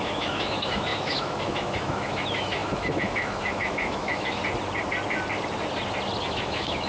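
Great blue heron nestlings calling from the nest: a fast, even run of short ticking notes, about five a second.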